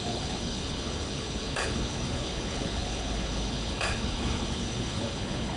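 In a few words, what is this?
spoon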